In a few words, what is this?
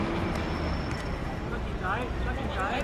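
traffic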